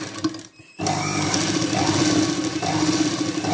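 Domestic sewing machine driven by a belt-driven electric add-on motor, running and stitching fabric. It stops for a moment just under a second in, as the foot pedal is let off, then starts again at about a second and runs steadily.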